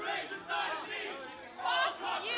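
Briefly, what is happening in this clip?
A crowd of protesters shouting over one another, many raised voices at once with no single voice standing out.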